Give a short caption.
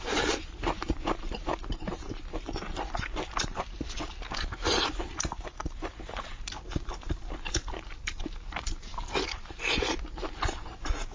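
Close-miked chewing and wet mouth smacks of someone eating soft, fatty braised pork belly in thick sauce, with many short sharp clicks coming irregularly throughout.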